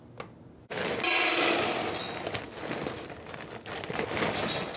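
Frozen peas poured from a plastic bag into a metal saucepan: a sudden loud rush of peas about a second in, then the plastic bag crinkling and a few more peas spilling in.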